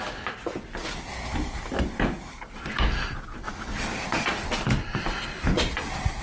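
Rubber window seal being worked off the lip of a 1988 Ford Bronco's hard top by hand around the side window glass: irregular rubbing and scraping with sharp knocks, two of them louder a little past one and a half and two and a half seconds in.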